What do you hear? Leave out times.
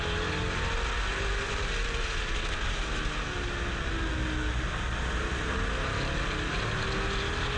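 Pro Truck race engine heard from a camera on the truck's own hood, running hard at racing speed, its revs climbing and dropping several times, over steady wind and road noise.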